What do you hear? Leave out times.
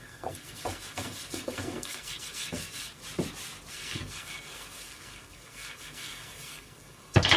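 Sponge scrubbing a wooden board at a kitchen sink: a run of rubbing strokes.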